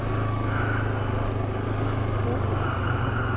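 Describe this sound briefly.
Yamaha Grizzly 450 ATV's single-cylinder four-stroke engine running steadily while the quad is ridden along a rough trail, a low engine rumble with an even hiss over it.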